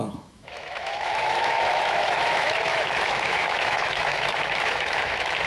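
Large audience applauding: the clapping starts about a second in, swells quickly and then holds steady.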